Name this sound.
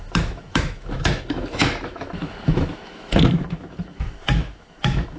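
impact gun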